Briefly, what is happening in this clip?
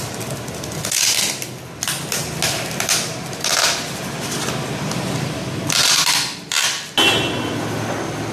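Irregular clicks, knocks and short scrapes of hands handling a styrofoam block, plastic strip and bottle-cap wheels on a tiled floor.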